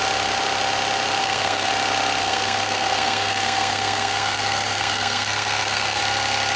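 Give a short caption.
Electric fillet knife running steadily as its blades cut a panfish fillet away from the skin.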